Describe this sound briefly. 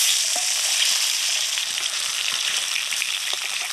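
Bhetki (barramundi) steaks sizzling steadily as they fry in hot mustard oil in a metal wok, with scattered small pops and crackles of spitting oil.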